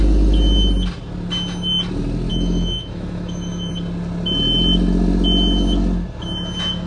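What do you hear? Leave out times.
Heavy boom truck's engine running and revving up in several spurts while it manoeuvres.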